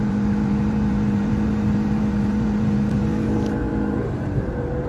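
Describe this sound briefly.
Fiat Uno Fire 1.0 8v naturally aspirated four-cylinder engine, heard from inside the cabin, held at about 6,000 rpm at highway speed with a steady high drone.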